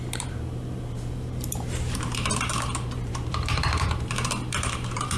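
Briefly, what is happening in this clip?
Typing on a computer keyboard: a couple of single clicks.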